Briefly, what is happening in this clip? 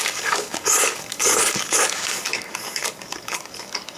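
Paper burger wrapper crinkling in the hands as a burger is bitten into and chewed.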